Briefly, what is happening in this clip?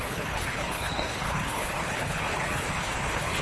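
Heavy road traffic: large trucks and motorcycles passing, engines running with a low, steady drone.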